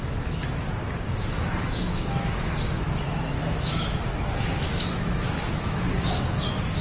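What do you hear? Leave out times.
A cat chewing and licking pieces of pasta from a plastic plate: scattered small wet clicks and smacks.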